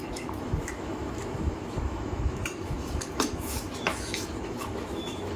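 A person eating chicken curry by hand: chewing with wet lip smacks, and squelching as fingers pull apart saucy chicken pieces. Short sharp smacking clicks come at irregular moments.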